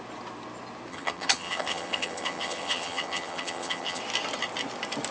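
Aiwa TP-719 reel-to-reel tape recorder started into record: a sharp click about a second in as the transport engages, then the mechanism runs with a rapid ticking and a faint steady hum.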